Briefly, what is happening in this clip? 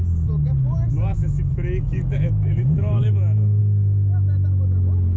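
Chevrolet Chevette's four-cylinder engine heard from inside the cabin while driving.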